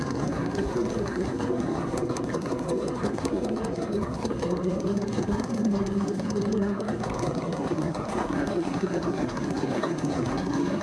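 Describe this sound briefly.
Steam traction engine on the move, its motion and gearing giving a steady, rapid mechanical clatter with a hum that shifts in pitch now and then.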